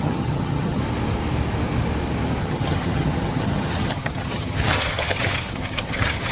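Wind blowing across the microphone, a low rumble at first, then a rustling hiss with many faint ticks from about two and a half seconds in.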